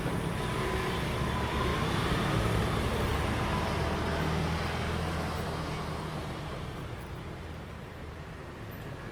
Xingzhu St., East Dist., Hsinchu City - Railways
In the railway level road, Traffic sound, Train traveling through
Zoom H2n MS+XY